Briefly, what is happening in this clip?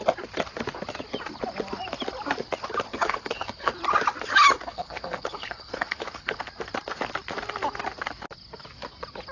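Chickens and roosters clucking as they feed, with many quick taps of beaks pecking grain from feed plates.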